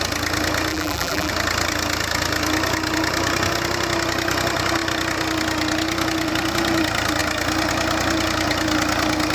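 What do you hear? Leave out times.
Al-Ghazi tractor's three-cylinder diesel engine running under load while it pulls a tine cultivator through the soil.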